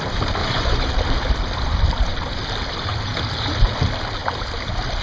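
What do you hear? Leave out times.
Water gurgling and lapping along a small Sunfish sailboat's hull as it sails, with wind buffeting the microphone in a steady low rumble.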